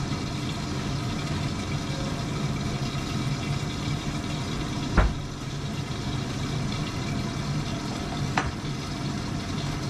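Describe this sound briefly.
Chicken wings sizzling in oil in a covered frying pan over a low gas flame: a steady hiss with a low hum underneath.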